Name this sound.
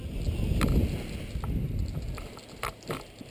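wind noise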